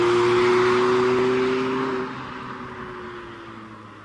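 Mazda MX-5 roadster's four-cylinder engine running at steady revs with tyre and road noise as the car passes and drives off. About halfway through, the engine note drops slightly in pitch and the sound fades as the car recedes.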